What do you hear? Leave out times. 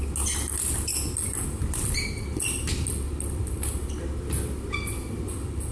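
Table tennis rally.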